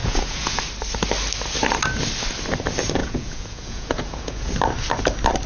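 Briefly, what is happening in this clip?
Border Collie gnawing a chew bone.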